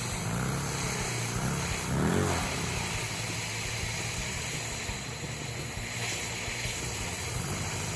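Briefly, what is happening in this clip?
Compact inline-two Lego vacuum engine running fast and steadily on vacuum-cleaner suction, a continuous airy rush with engine noise whose pitch rises and falls a few times as its speed changes.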